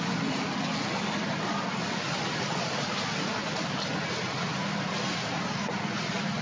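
Steady outdoor background noise with a low hum, broken by two short sharp crackles about three and a half and five and a half seconds in.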